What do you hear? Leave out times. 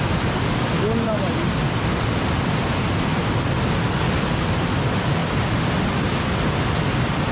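Fast mountain river rushing over boulders in white-water rapids: a loud, steady roar of water.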